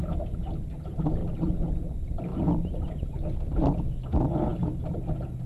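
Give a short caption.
A boat moving slowly on its electric drive: a low steady hum, with water splashing and knocking against the hull now and then.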